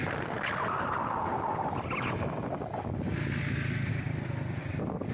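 Motorcycle engine running while riding, with wind buffeting the microphone; a falling whine sounds about half a second in.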